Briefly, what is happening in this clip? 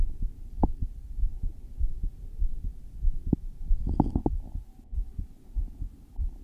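A man's heart beating hard and thumpy, picked up by a microphone strapped against his chest: a long run of steady, evenly spaced low thumps.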